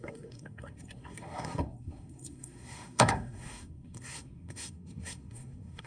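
Small wet dripping and handling sounds with scattered light clicks, over a steady low hum; a sharp knock about three seconds in is the loudest sound.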